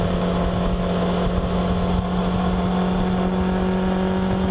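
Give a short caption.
Yamaha XJ6F 600cc inline-four motorcycle engine running at a steady cruise, with wind rushing over the camera.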